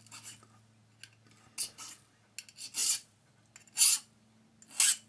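Number two cut flat hand file scraping across the edge of a small enamelled cloisonné piece, filing back the cloisonné wire ends. It makes about six short strokes, the last three louder and about a second apart.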